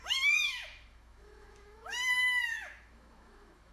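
A kitten meowing twice in high calls that rise and then fall in pitch: a short one just after the start and a longer one about two seconds in.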